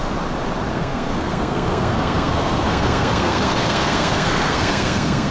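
Ocean surf breaking and washing ashore: a wave's rush builds to a peak about three and a half seconds in, then recedes near the end.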